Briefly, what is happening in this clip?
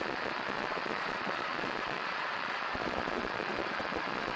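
Loud, steady rush of slipstream wind and engine noise from a biplane in flight, heard by a camera mounted on the top wing, with no pauses or changes.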